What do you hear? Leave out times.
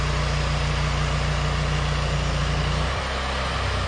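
Wood-Mizer hydraulic portable band sawmill: the engine idles.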